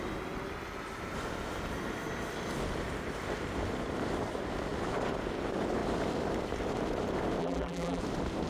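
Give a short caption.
Bluetran Lightning electric scooter at speed: its motor whines.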